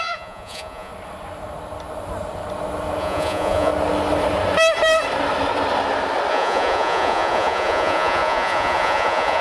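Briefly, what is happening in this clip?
An OSE class 120 'Hellas Sprinter' electric locomotive sounds its horn.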